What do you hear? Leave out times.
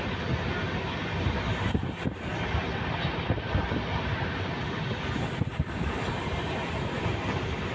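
Steady running noise of a moving vehicle heard from inside it: a low rumble with rushing air.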